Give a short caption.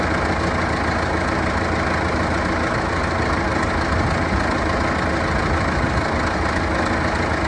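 1975 John Deere 450 crawler bulldozer's engine idling steadily.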